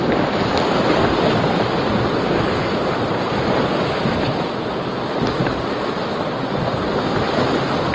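River rapids rushing, a steady roar of whitewater heard from a canoe running through them, with a few faint clicks.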